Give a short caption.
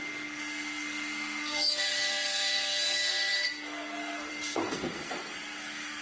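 A CNC vertical boring and routing machine at work: its spindle motors hum steadily while the carriage's axis motors whir up and down in pitch as it moves between positions.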